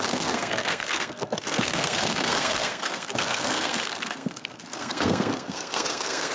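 Clear plastic shrink wrap being torn and crumpled off a large cardboard box, a loud, dense crinkling and crackling that eases off near the end.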